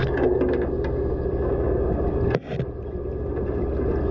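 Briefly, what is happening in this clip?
Underwater sound picked up through a camera's waterproof housing: a steady low hum of the dive boat's machinery carried through the water, with scattered clicks and crackles.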